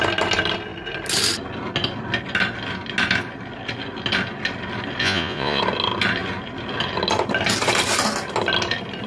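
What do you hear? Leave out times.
Glass marbles rolling down a carved wooden zigzag marble track: a continuous rolling rumble with many sharp clicks and clinks as they run through the wooden curves.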